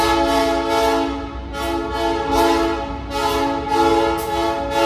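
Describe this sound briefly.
Train air horns sounding over and over, chords of several notes.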